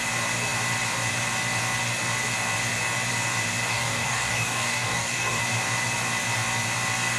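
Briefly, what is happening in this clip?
Electric pump of a Buon Vino tabletop bottle filler running steadily with a whine, pumping sanitizer solution up through the filler into a bottle.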